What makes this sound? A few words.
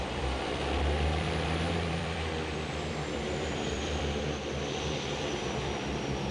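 seaplane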